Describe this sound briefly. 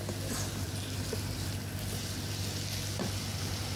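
Beef and curry spice paste sizzling steadily in a pressure cooker's non-stick inner pot.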